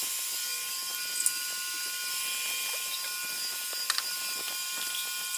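Steady hiss with a faint high whine and a few light ticks, from a welding shop while the TIG setup stands idle with no arc struck.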